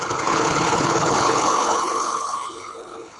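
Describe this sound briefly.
A Metabo HPT cordless jigsaw with a new Diablo wood blade cuts a pine board.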